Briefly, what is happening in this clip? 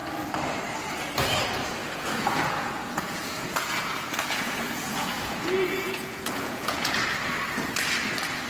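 Ice hockey game sound in a rink: skates scraping the ice and sticks and puck clacking.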